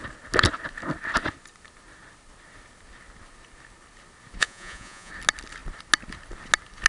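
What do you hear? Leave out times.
A boxer dog running with an action camera on her harness.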